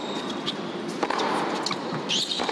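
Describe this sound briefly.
Tennis rally.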